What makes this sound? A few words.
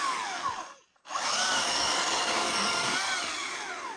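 chainsaw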